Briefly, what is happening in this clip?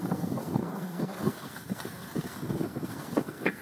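Wind buffeting the microphone of a camera carried by a skier moving downhill, with the hiss and scrape of skis on snow.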